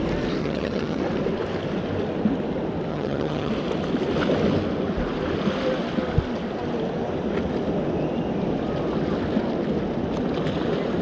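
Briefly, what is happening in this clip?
Sea surf washing steadily against the shore, a continuous rush of water noise.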